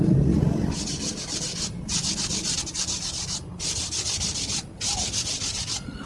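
Scratchy rubbing of paint being worked over a styrofoam sheet by hand: four strokes of about a second each, with short breaks between them.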